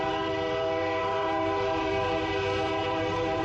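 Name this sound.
freight train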